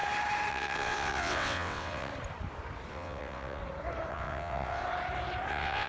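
Pro Boat Blackjack 29 RC catamaran on a 6S LiPo, its brushless motor whining at speed. About one and a half seconds in the whine drops in pitch and fades as the boat runs away, then it rises again from about four seconds in as the boat comes back.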